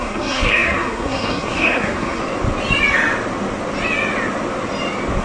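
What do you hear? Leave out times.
Kitten meowing repeatedly.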